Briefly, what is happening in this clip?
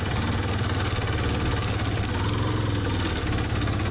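Motorcycle engine running at low speed with a steady, rapidly pulsing low rumble as the bike is ridden slowly over a rough rocky track.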